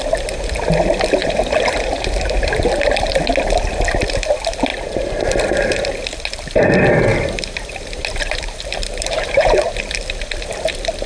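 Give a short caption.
Underwater recording through an action camera's housing: muffled, steady water movement sprinkled with faint clicks.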